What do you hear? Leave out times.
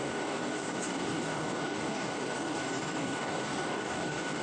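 Steady cabin noise of a Boeing 737-900ER airliner on descent, heard from a window seat over the wing: the rush of airflow and the CFM56-7B engines, with a steady high whine.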